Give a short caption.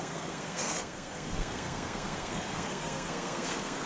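Steady rush of a small mountain creek tumbling over rocks in a cascade.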